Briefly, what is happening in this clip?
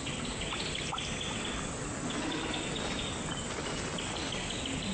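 Forest ambience.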